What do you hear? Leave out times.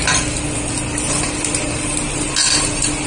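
A spoon mixing boiled rice with spices in a bowl, scraping, with sharp clinks against the bowl.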